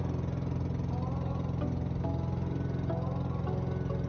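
A boat's engine running steadily at constant speed, a loud, even low drone.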